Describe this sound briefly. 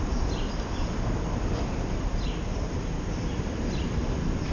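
Street ambience with the scooter standing still: a steady low rumble of traffic.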